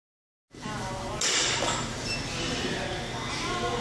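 A bat striking a baseball once off a tee: a single sharp crack about one and a half seconds in, with a short ringing tail, over voices talking in the background.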